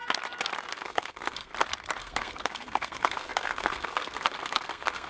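Crowd applauding: many people clapping steadily in the open street.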